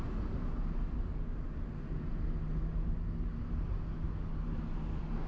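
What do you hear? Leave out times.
BMW M140i's turbocharged 3.0-litre straight-six heard from inside the cabin, its pitch rising and falling as the car accelerates and eases off through a run of corners, over steady tyre and road noise.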